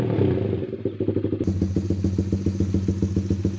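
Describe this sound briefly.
Motorcycle engines running through aftermarket SC Project exhaust mufflers, idling and revved up and back down again and again.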